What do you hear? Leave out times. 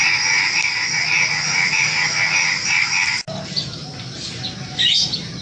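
Dense pre-dawn chorus of frogs calling in rapid pulses over a steady high trill of crickets.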